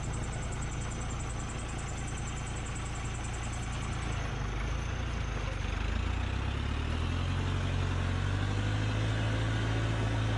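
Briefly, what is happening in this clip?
Engine of a loaded logging truck running steadily with its rear wheels stuck in a dug-out rut.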